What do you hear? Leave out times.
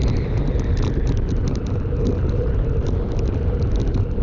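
Wind rushing and buffeting over the camera's microphone on a fast downhill road descent: a loud, steady, low rumbling roar with no engine note.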